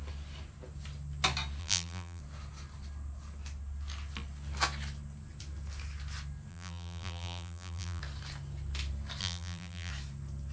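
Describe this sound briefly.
Cooking sounds of metal utensils and cookware clinking, knocking and scraping in scattered clicks, over a steady low hum.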